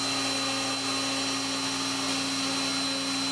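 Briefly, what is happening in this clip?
X-Carve CNC router spindle running steadily with a high whine as its small end mill cuts a pocket into Tasmanian oak. The mix of tones shifts abruptly a few times.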